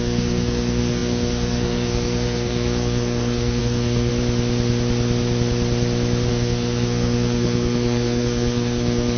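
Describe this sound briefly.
Steady electrical mains hum with hiss, and no other sound.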